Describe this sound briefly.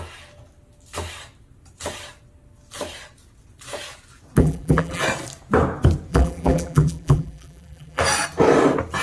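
Chef's knife chopping chives on a plastic cutting board.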